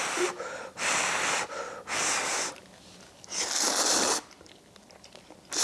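A person blowing on a chopstick-load of hot instant ramen noodles in short puffs, then slurping the noodles up in two long, loud slurps about three and a half and five and a half seconds in.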